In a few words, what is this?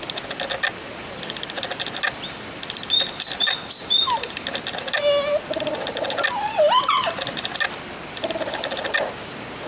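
bird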